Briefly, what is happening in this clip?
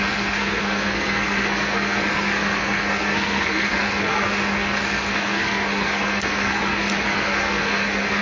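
Steady background hum and hiss picked up by an open microphone, with a low steady tone running under it and a few faint ticks.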